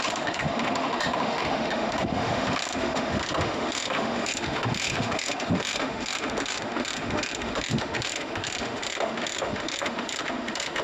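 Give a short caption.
Socket ratchet wrench clicking as it is swung back and forth on a bolt.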